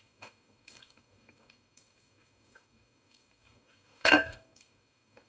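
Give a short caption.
Close-up eating sounds: a person chewing pieces of boiled chicken eaten by hand.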